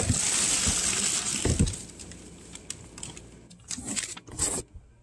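Packaging of a cat toy being torn and crinkled open, loud and dense for about two and a half seconds. After that it gives way to quieter rustling and a few light knocks as it is handled.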